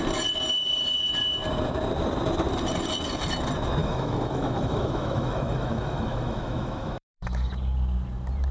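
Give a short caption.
Tram passing close by, its wheels rolling on the rails.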